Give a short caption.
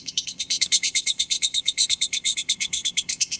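Masked lovebird giving a long, unbroken ngekek.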